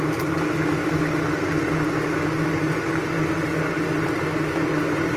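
A steady whirring motor hum with two held low tones, over fish curry gravy simmering in a pan.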